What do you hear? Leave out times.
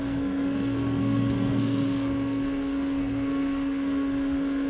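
A steady machine hum holding one constant tone.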